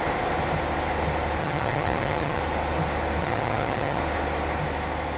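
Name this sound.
engine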